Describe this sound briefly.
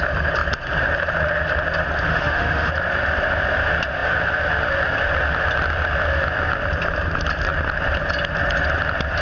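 IMCA Modified dirt-track race car's V8 engine running hard at a steady pitch while racing, heard loud from inside the cockpit.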